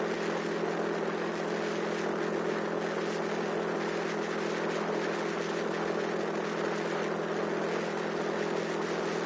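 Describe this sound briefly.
Yamaha XTZ125's single-cylinder four-stroke engine running at a steady cruising speed, its pitch unchanging, over a steady rush of wind and road noise.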